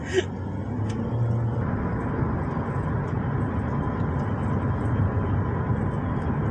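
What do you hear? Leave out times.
Taxi cabin sound while driving.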